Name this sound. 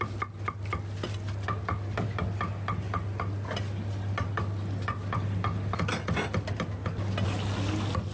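cleaver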